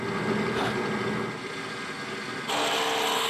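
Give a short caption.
Drill press running, its bit boring into a wooden block.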